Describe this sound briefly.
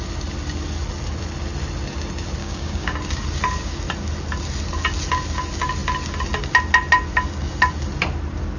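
Peas sizzling in a small saucepan on a gas burner as a wooden spatula stirs them.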